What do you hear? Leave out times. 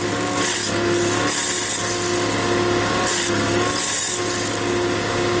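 Railway track tamping machine at work: its engine runs steadily while the vibrating tamping tools buzz in the ballast.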